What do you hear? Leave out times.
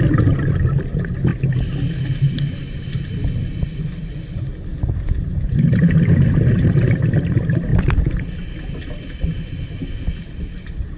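Scuba diver breathing through a regulator underwater.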